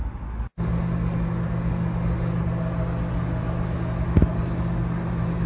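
A steady low electrical hum, like a running appliance motor, with a single sharp click partway through. The sound drops out briefly about half a second in and again near the end, where the clips are cut.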